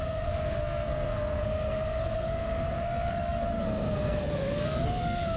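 Small FPV quadcopter's motors and propellers whining steadily at a high pitch. The pitch sags and then rises again with a throttle change about four to five seconds in. A low rumble of wind buffets the onboard microphone underneath.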